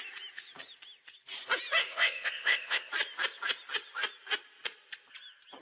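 High-pitched laughter: a quick run of short giggles, about five a second, that grows fainter near the end.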